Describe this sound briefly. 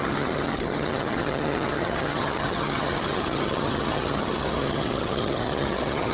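Ocean surf breaking and washing up the sand, with wind rumbling on the microphone.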